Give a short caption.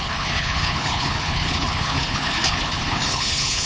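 Homemade engine-driven circular saw ripping coconut-palm trunk into planks.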